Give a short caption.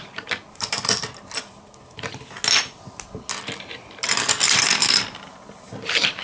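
Small plastic LEGO pieces clicking and clinking as a battle droid minifigure is put together and pressed onto a plate on a wooden tabletop: scattered light clicks and short rattles.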